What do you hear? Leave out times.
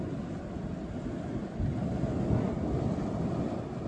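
Steady rushing and churning of a steaming hot spring, with wind buffeting the microphone.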